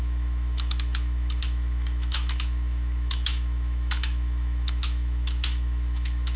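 Computer keyboard typing: irregular runs of key clicks as a short line of text is entered, over a steady low electrical hum.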